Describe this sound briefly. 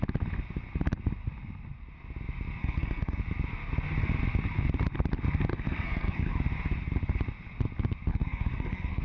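Off-road vehicle driving fast on a dirt road: a dense rumble of engine, tyres on dirt and wind rush on the low-mounted camera.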